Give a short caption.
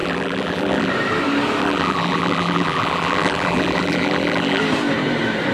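Stock-car crash at racing speed: race car engines running amid a steady, dense noise of cars skidding, with one overturned car sliding along the track on its roof.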